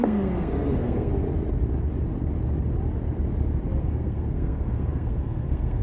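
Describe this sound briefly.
Sport motorcycle engine revved hard in a series of quick throttle blips.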